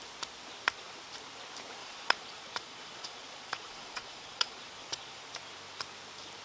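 Wooden pestle pounding red chilies in a stone mortar: sharp knocks about twice a second, some much louder than others.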